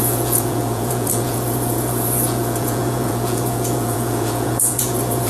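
A steady low hum, with a few faint light clicks and rustles of small parts being handled, the clearest about four and a half seconds in.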